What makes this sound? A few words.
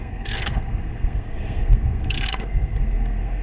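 ratchet wrench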